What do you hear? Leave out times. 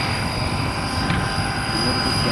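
Electric-powered scale model tandem-rotor helicopter (Boeing Vertol CH-113 Labrador) flying.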